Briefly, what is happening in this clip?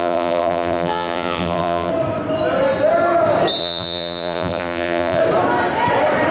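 Indoor basketball game: a ball bouncing on the hardwood gym floor amid constant overlapping, indistinct voices of players and spectators, echoing in a large gym.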